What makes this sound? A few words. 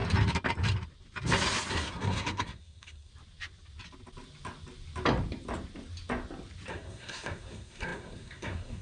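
floor jack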